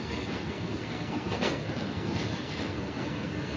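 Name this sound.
freight train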